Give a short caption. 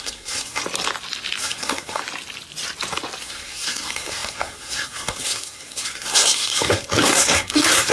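White slime being poked, stretched and pressed by hand, giving dense, irregular crackles and pops.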